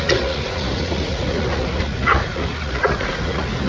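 Wicker toboggan's wooden runners sliding down an asphalt road: a steady rumbling scrape, with a few short, sharper scrapes, near the start, at about two seconds and at about three seconds.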